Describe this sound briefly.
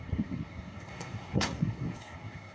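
Metal hoe dragging and spreading wet concrete over steel reinforcement bars, with several sharp knocks as the blade strikes the bars and slab.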